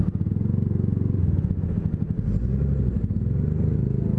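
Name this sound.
motorcycle engine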